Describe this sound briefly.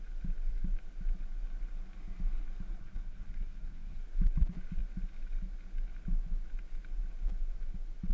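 Bicycle rolling fast over a rough gravel and stone track: a steady low rumble from the tyres and frame, broken by frequent irregular knocks and rattles as it jolts over stones.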